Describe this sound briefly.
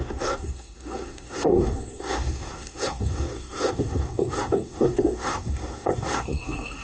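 Chiselling timber by hand.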